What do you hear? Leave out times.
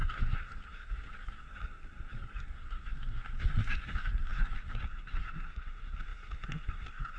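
Nukeproof Mega TR full-suspension mountain bike riding fast down a dirt trail, heard through a GoPro's microphone: a steady rumble of tyres on dirt with the bike rattling and knocking over bumps and roots, a few harder knocks, and wind buffeting the microphone.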